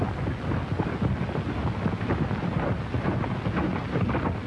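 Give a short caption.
Continuous rushing, crackling noise like heavy rain, without speech, from the worn soundtrack of an early sound film.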